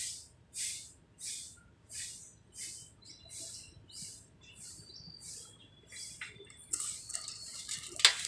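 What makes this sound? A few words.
broom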